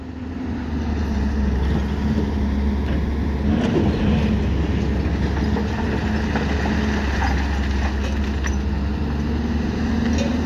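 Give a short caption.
Diesel engine of a Caterpillar tracked hydraulic excavator running steadily under working load, with scattered sharp knocks and clatter as the bucket works crushed stone.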